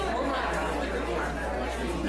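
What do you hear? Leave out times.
Several people talking at once in a church sanctuary, their voices overlapping, over a steady low hum.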